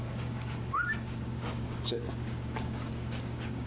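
A dog gives one short, rising whine about a second in, over a steady low hum.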